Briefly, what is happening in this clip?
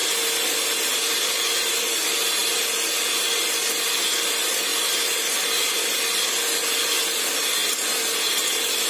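Electric hand mixer with twin wire beaters running at a steady speed, whipping instant coffee, sugar and warm water into dalgona foam: a continuous motor whine.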